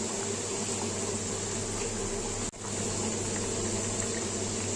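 Namkeen dough pieces deep-frying in hot oil in a pan: a steady sizzle, with a momentary cut-out about halfway through.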